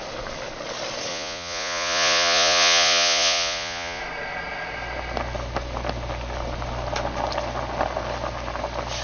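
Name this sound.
water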